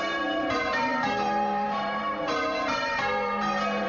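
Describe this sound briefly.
A ring of six church bells, tenor 9 cwt in A♭, being change-rung full circle, heard close up from inside the bell chamber: an even, unbroken run of loud bell strikes with the deep tenor sounding in its regular place in each change.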